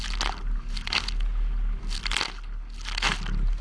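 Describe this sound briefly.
Waves slapping and splashing against a plastic kayak's bow in choppy water, in repeated irregular bursts, over a steady low rumble of wind buffeting the camera's microphone.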